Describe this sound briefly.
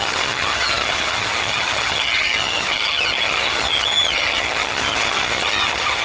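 A feeding flock of gulls calling.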